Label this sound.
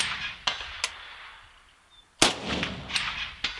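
rifle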